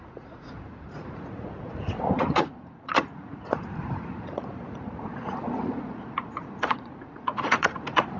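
Footsteps crunching on a gravel drive: irregular short crackly steps, coming in thicker clusters in the second half.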